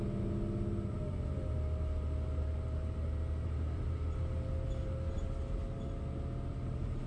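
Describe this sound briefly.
Cummins ISL diesel engine and Allison B400R automatic transmission of a 2008 New Flyer D40LFR transit bus accelerating up to highway speed, heard inside the bus over a steady low rumble. The pitch climbs and drops back at each upshift, several times, with the gaps between shifts lengthening as speed builds.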